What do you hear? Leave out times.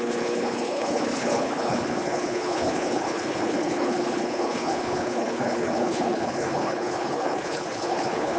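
Hydraulic injection molding machine running: a loud, steady mechanical hum carrying several steady tones, as of its hydraulic pump motor.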